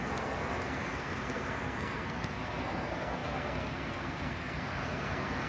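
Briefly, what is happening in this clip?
A vehicle engine running with a steady low hum over outdoor traffic noise.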